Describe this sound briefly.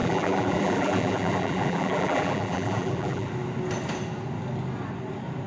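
Electric KRL commuter train pulling away and picking up speed: a rising motor whine, with the wheels clacking in quick pairs over rail joints.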